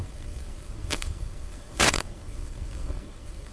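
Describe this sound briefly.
About six sharp clicks at irregular intervals over a faint low rumble.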